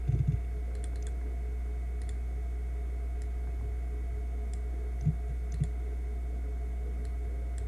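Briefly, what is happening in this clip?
Fujitsu MEA3320BT 3.5-inch SATA hard drive spinning at 3,600 rpm with a steady low hum and faint whine, its heads seeking during file access and transfer.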